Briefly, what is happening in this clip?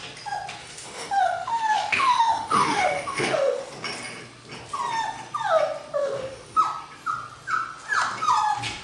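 Six-week-old Border Collie puppies whining and yipping: short high cries, each dropping in pitch.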